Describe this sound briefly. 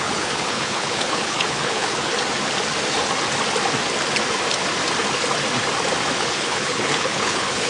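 Steady rushing of flowing water from a stream or waterfall.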